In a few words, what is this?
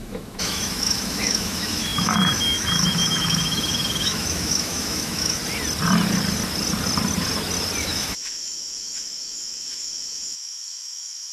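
water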